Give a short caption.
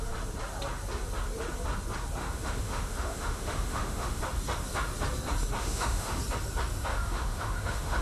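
Narrow-gauge steam locomotive running at speed, its exhaust chuffing in a steady, even beat with a hiss of steam, and the train rumbling on the rails, heard from an open-sided passenger car.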